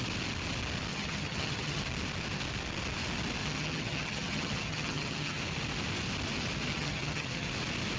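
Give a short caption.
Steady, loud rush of freefall wind over the camera's microphone.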